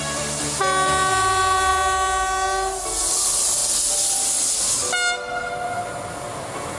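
Electric locomotive sounding a horn blast of about two seconds, then the loaded log wagons of its train rolling past with a steady hiss of wheel noise. A second, shorter horn blast comes about five seconds in.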